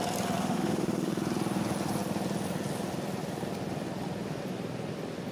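An engine running steadily with a low hum, slowly getting fainter.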